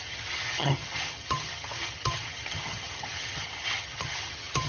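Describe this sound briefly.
Chwinamul (aster greens) being stir-fried in perilla oil in a wok, tossed with wooden chopsticks: a low sizzle with repeated sharp knocks of the chopsticks against the pan.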